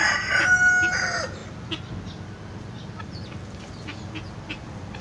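A rooster crows once, a call of about a second and a half that holds a steady note and drops in pitch at the end.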